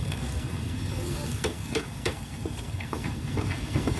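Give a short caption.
Food frying in a pan while being stirred, with sharp clinks of a utensil against the pan at uneven intervals over a steady low rumble.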